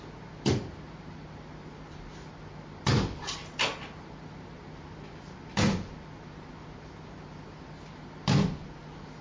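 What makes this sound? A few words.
wooden cabinet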